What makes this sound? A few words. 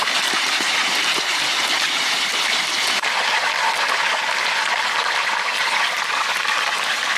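frying fish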